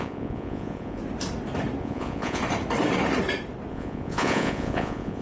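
Cardboard box and packaging scraping and rustling as the parts of a flat-packed garment stand are slid out of it, with two louder scrapes about two and a half and four and a half seconds in.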